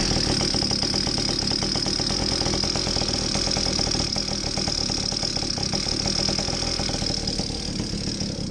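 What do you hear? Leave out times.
Small 50cc two-stroke engine of an Evo 2x stand-up scooter running loudly with a high whine.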